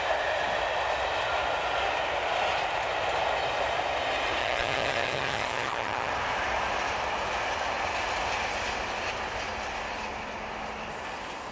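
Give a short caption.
A passenger train's coaches rolling past on the track, wheels on the rails making a steady rushing rumble that gradually fades as the train draws away.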